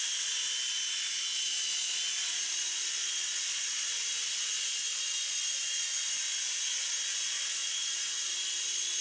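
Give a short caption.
Syma S026G mini Chinook RC helicopter in flight.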